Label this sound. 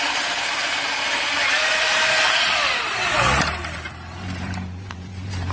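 chainsaw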